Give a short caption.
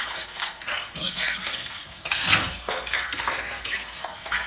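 A dog and a cat play-fighting, making irregular, noisy bursts of sound.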